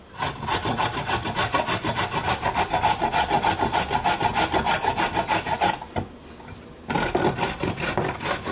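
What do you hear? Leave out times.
Eggs being beaten in a stainless steel mixing bowl.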